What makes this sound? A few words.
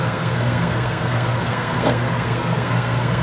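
palette knife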